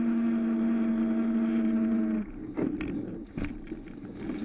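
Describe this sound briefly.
Electric drive of a Power Racing Series kart running at race speed: a loud, steady whine whose pitch drifts up and down with speed.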